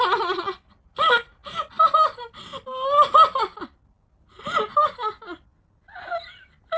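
A high-pitched voice making a quick run of short, wavering, sliding calls, loudest at the start and broken by brief pauses.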